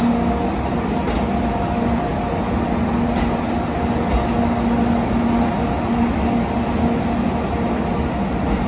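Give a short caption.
A JR 211 series commuter train set rolling past and pulling away, unpowered and towed by a locomotive.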